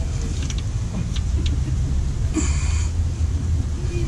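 Steady low rumble, with a few light clicks and a short metallic rattle about two and a half seconds in, as a gloved hand turns the loosened oil drain plug out of a Ford F-150 EcoBoost's oil pan.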